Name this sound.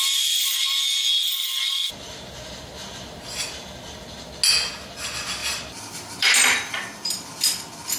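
welding and grinder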